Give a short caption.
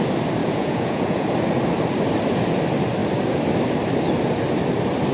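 The Suru River rushing steadily, a dense, even wash of turbulent water in fast, heavy flow.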